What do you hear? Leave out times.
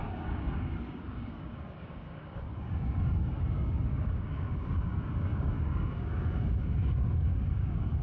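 Jet engine of a U-2 (a General Electric F118 turbofan) running as the aircraft rolls along the runway after landing, mixed with gusty wind buffeting the microphone as a heavy, uneven low rumble.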